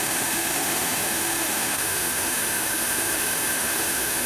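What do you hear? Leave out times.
Small bench belt sander running steadily with a narrow vertical sanding belt, a wooden knife-handle blank pressed against it: a steady hiss of abrasive on wood over the motor's hum.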